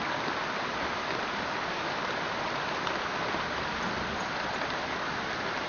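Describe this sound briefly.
Steady hiss of running water.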